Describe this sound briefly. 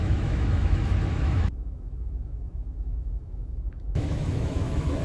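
Low steady rumble aboard the ferry Sunflower Kirishima under way: wind on the microphone and ship noise on the open deck.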